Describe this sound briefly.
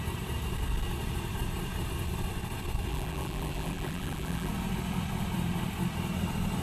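The twin-turbocharged 9-litre V10 of a Dodge Viper idling steadily.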